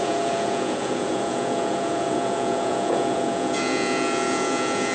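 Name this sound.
jointer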